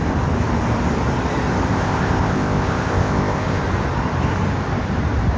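Steady low rumble and hiss of an elevated New York City subway line, with no distinct clanks or events.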